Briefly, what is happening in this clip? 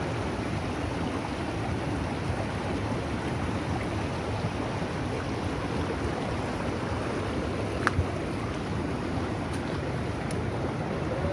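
Muddy floodwater of a stream rushing steadily, a constant even wash of water noise. One sharp click stands out late on.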